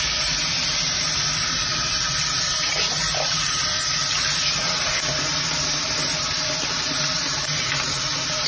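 Tap water running steadily into a basin while a wet wig is scrubbed and squeezed under the stream, with a few faint clicks. The water sound stops abruptly just before the end.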